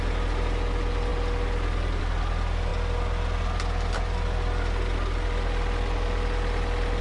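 Scania R truck's diesel engine running steadily, a low drone heard inside the cab, with two short clicks about four seconds in.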